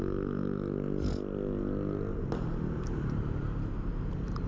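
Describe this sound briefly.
Motorcycle engine running as the rider slows.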